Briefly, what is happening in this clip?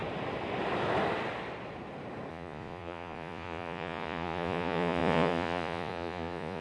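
Surf breaking on a sandy beach.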